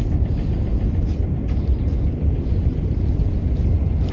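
Steady low outdoor rumble, with a few faint brief high chirps or clicks scattered through it.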